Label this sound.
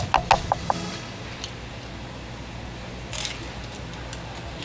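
knock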